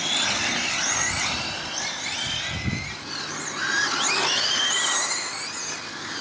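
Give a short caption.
Several 1/8-scale electric GT radio-controlled cars racing, their brushless motors whining high. The pitch keeps rising and falling as the cars accelerate, brake and pass close by.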